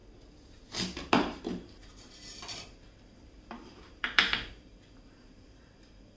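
Kitchen knife cutting an onion on a wooden chopping board: three quick knocks of the blade on the board about a second in, a short rustle, then a few more knocks near four seconds in.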